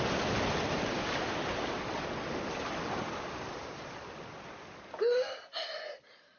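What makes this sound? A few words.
rushing noise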